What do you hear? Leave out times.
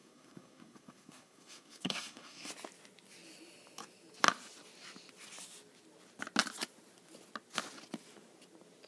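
Crumbly cornstarch-and-shampoo 'butter slime' being squeezed and pulled apart by hand, giving irregular clicks and crackles.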